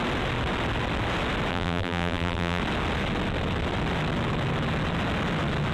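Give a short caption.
Gasoline two-stroke engine of a large 3W-powered RC aerobatic plane running loudly, heard from an onboard camera with wind rushing over the microphone.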